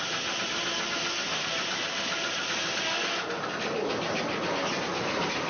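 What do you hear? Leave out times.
Steam-powered circular sawmill running with a loud mechanical noise and hiss of steam.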